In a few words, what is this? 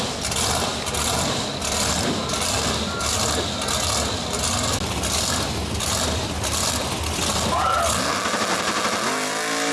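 car engine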